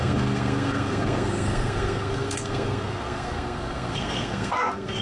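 A motor vehicle's engine hums steadily and fades away over the first second or two, then a dog barks once, sharply, near the end.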